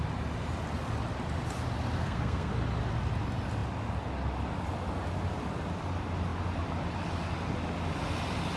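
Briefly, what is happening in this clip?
Street traffic on a city street: a steady hum of car engines and tyres.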